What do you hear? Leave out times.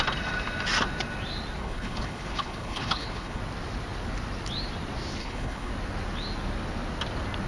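Fingers pressing small magnets onto the outside of a motorhome's side window glass, giving scattered light taps and clicks.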